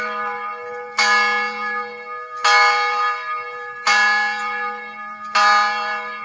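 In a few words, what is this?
bell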